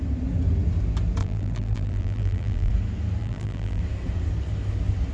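Steady low rumble of background road traffic, with a few light clicks between a half and one and a half seconds in as the toy car is handled.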